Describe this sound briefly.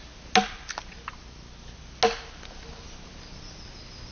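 Sharp axe chops biting into the side of a soft white poplar log as it is hewn square into a beam.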